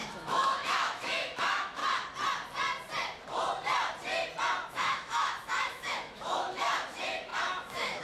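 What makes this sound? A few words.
chanting group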